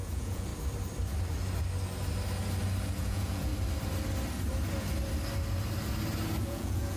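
Ashok Leyland diesel bus running on the road: a steady, loud low drone of engine and road noise.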